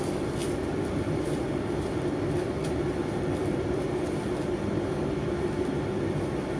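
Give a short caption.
A steady low mechanical hum runs throughout, with a few brief rustles and clicks of thin paper sheets being shaken out and handled.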